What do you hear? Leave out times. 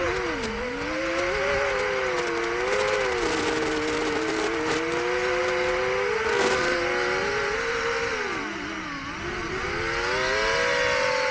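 Brushless motors of a 4-inch FPV quadcopter (1603 2800KV motors on 4S) whining in flight, several close tones rising and falling together with the throttle.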